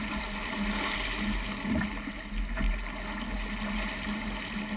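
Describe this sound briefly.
Water rushing and splashing along the hull of a small Sabot sailing dinghy moving briskly through choppy water, with wind buffeting the microphone. A few short, sharp thumps stand out along the way.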